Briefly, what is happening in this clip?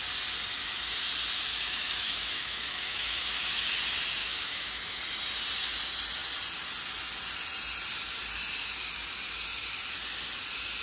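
Pneumatic mini polisher running steadily while buffing fresh paint, its compressed air hissing.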